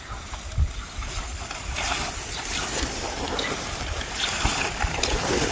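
Cross-country skis swishing over packed snow in a track, a hiss that grows louder about two seconds in, broken by a few sharp clicks.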